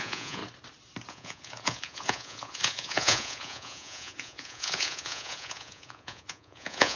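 Scissors slitting the packing tape along the seam of a cardboard box, then the cardboard flaps being pulled open: a run of scraping, rustling and crackling cardboard with sharp snaps and taps, the loudest about midway and near the end.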